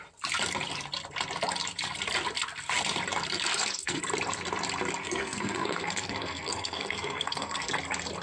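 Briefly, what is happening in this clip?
Water pouring steadily from a new steam boiler's skim tapping into a metal bucket, splashing into the water already in it. This is skimming: oily surface water, carrying the manufacturer's fabrication oils, is being drawn off the boiler.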